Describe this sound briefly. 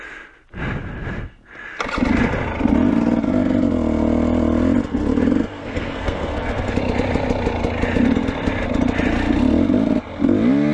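Two-stroke dirt bike engine: a few short sputters.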